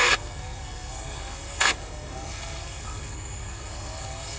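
Low, steady engine rumble with an even pulse. A burst of scanner-radio static cuts off just after the start, and a second short burst comes just under two seconds in.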